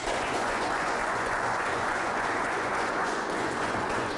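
A roomful of people applauding, with dense, steady clapping.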